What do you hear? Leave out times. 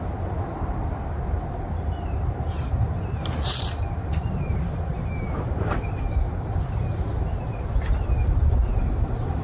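Hands working loose potting soil and bark mulch around seedlings in a raised bed.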